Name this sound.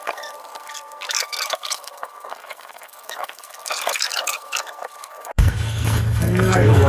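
wind noise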